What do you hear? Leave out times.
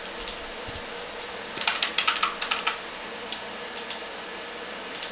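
Computer keyboard typing.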